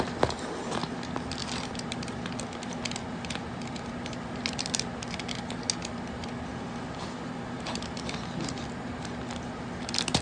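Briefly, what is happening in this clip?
Hands handling and posing a plastic Transformers Hot Rod action figure: scattered sharp plastic clicks and knocks.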